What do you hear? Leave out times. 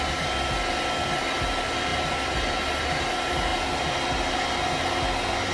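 Ace electric heat gun running steadily, its fan blowing hot air with a faint steady motor whine, softening the edge of a Kydex holster.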